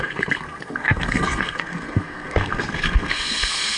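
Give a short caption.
Scuba diver's regulator heard underwater.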